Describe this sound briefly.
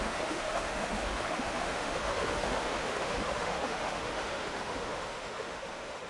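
Small waterfall cascading over mossy rocks.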